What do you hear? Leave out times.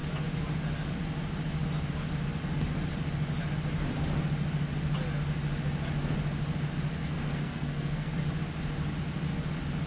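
Cabin noise of a Boeing 787-8 taxiing, heard from a window seat over the wing: a steady hum from its Rolls-Royce Trent 1000 engines at taxi power, over the hiss of the cabin air.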